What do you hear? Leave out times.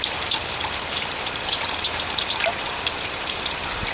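Northern mockingbird bathing in a birdbath: short bouts of splashing water from its wings and body.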